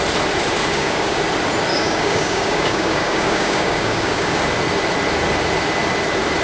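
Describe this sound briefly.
Steady engine and road rumble of a city bus, heard from inside the passenger cabin.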